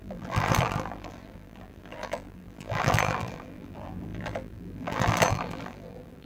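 Recoil starter cord of a Ruris 732K petrol tiller pulled three times, about two seconds apart, each pull a short whirring rasp as the engine turns over without firing. These are dry pulls with the ignition off, to let the engine draw oil before a cold start.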